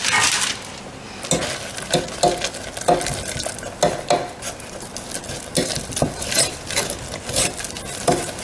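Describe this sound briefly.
Wooden spoon stirring hot sugar syrup in a stainless steel saucepan as bicarb soda is mixed in for honeycomb, knocking and scraping irregularly against the pan.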